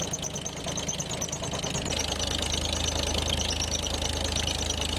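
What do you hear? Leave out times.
Farmall H tractor's four-cylinder engine running steadily under load, turning a long flat drive belt to a dike pump.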